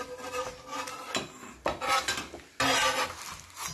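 Metal spatula scraping and clinking on a griddle as quesadillas are pressed and lifted. There are a few sharp clicks and a louder clatter about three seconds in.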